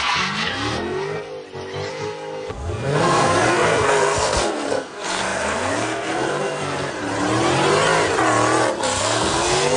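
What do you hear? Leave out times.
Car engines revving hard, rising and falling in pitch again and again, with tyres squealing and skidding through burnouts and donuts.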